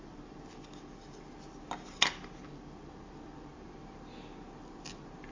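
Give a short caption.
Plastic cookie cutters handled on a floured countertop: a few scattered light clicks and taps.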